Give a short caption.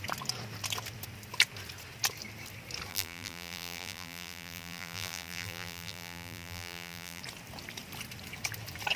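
Hand patting and smoothing wet mud around the rim of a buried clay jar: faint wet squelches and slaps with a few sharp clicks, over a low steady hum.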